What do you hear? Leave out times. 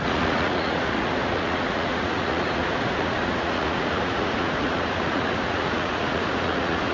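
Steady rushing outdoor noise with no distinct source.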